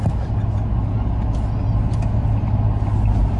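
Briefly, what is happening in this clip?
Steady low rumble of a car heard from inside the cabin, engine and road noise while driving.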